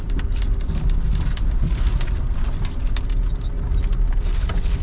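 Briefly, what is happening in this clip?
Car driving slowly along a wet, rutted dirt track, heard from inside the cabin: steady low engine and tyre rumble with frequent knocks and rattles.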